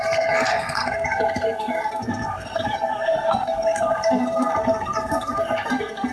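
Water sloshing and splashing in a plastic tub as hands grope through it for live fish, with small drips and splashes. A faint steady tone runs underneath.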